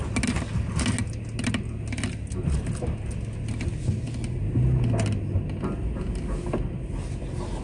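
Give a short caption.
Car engine and road noise heard from inside the cabin: a steady low hum with scattered small clicks and rattles.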